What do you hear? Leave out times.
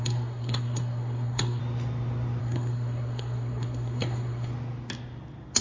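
Sharp metallic clicks and snaps, about a dozen at irregular intervals, some ringing briefly, as a pliers-type tool works wire free at the tuning pins of an antique Erard piano.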